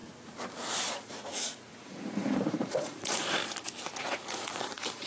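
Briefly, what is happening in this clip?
Plastic comic-book bags crinkling and rustling in irregular bursts as bagged comics are handled and shifted.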